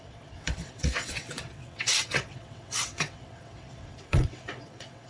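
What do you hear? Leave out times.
Workbench handling sounds.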